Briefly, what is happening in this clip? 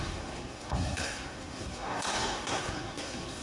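Badminton rally.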